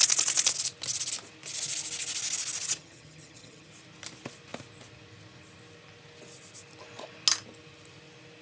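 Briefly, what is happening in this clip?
Wooden cleaver handle being hand-sanded with folded sandpaper.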